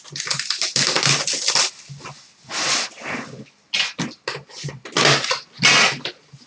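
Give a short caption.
Clear plastic shrink wrap being torn and crumpled off a trading-card box, with the box and packaging handled, in many sharp irregular crackles and rustles.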